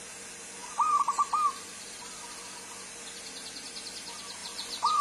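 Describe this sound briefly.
Zebra dove (perkutut) cooing.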